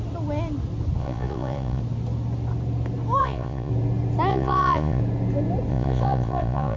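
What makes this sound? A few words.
engine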